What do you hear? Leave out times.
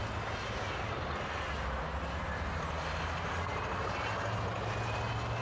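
Diesel locomotive hauling a passenger train along the line, its engine a steady low drone.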